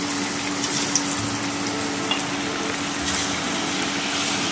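Egg- and flour-coated potato strips deep-frying in a pot of hot oil: a steady, even sizzle with small crackles, over a steady low hum.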